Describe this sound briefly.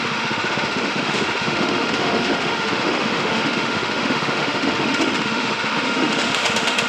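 Rice transplanter's small engine running steadily at idle while seedling mats are loaded onto it, with a few light knocks.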